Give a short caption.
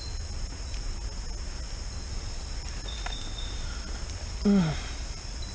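Steady high-pitched chorus of night insects.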